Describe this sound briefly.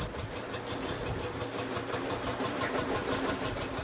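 Small farm tractor engine running steadily with a dense, even beat under load.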